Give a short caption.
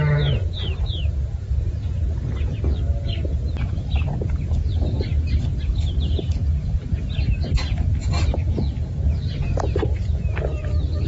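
A flock of sheep and goats bleating.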